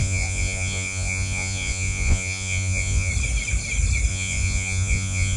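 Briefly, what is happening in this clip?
A chorus of insects, crickets or cicadas, trilling steadily in several high-pitched pulsing layers over a low rumble.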